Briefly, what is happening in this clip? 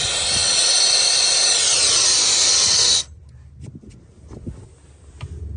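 Brazing torch burning with a steady hiss as a copper refrigerant line is silver-soldered onto a heat pump's service valve.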